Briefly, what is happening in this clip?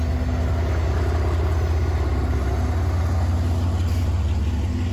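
Freight train of loaded ethanol tank cars rolling past close by.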